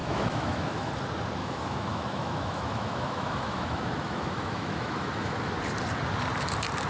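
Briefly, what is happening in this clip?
Steady rushing of flowing river water.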